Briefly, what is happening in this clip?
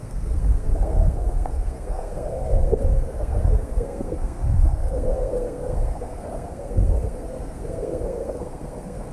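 Muffled underwater sound picked up by a camera held below the surface: a low, uneven rumble of water moving around the housing that swells and eases, with faint ticks above it.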